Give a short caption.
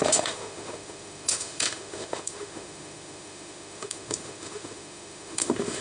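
Hands working on small parts, making scattered small clicks, taps and rustles in irregular clusters, over a faint steady low hum.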